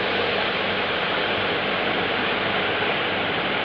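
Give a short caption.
Steady hiss with a low hum from aquarium aeration: an air pump feeding air stones.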